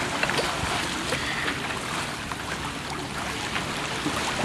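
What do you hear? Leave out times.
Sea water sloshing and splashing around surfacing sperm whales, with scattered small splashes and wind on the microphone.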